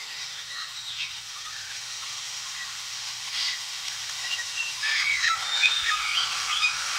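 A chorus of small birds calling, many short chirps and whistles over a faint steady rushing hiss, growing denser and louder about four and a half seconds in. Faint held tones run beneath.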